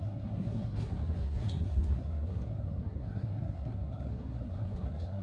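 Inside a moving bus: a steady low engine and road-noise rumble, with a few faint clicks and rattles about a half and one and a half seconds in.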